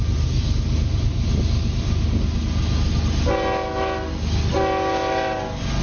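Diesel freight locomotive Ferrosur 4703 passing with its engines running in a steady low rumble, sounding its multi-tone horn in two blasts of about a second each, a little after halfway through.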